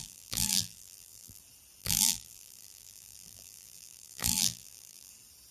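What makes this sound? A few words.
gear motor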